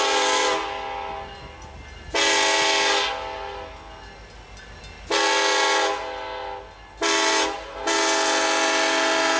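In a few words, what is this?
train horn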